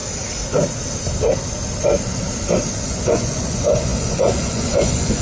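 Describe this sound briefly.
The 15-inch-gauge steam locomotive Green Goddess pulling away with its train: exhaust chuffs that quicken steadily as it gathers speed, over a steady hiss of steam.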